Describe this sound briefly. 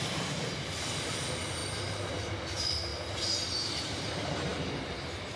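Container wagons of a long freight train rolling past: steady rumble and clatter of wheels over the rails, with a few brief high-pitched wheel squeals.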